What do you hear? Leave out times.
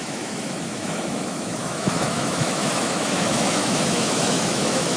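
Sea surf breaking and washing up a sandy beach.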